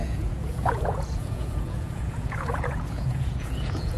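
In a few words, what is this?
water splash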